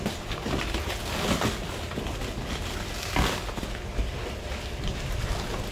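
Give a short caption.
Clear plastic stretch wrap crinkling and rustling in short bursts as it is pulled and torn off a cardboard parcel.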